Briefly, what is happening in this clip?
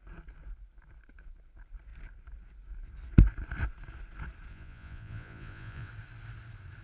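Snowboard sliding and scraping over packed snow, heard as a steady low rumble and hiss on a pole-mounted GoPro.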